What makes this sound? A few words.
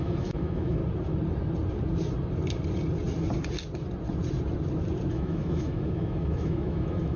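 hacksaw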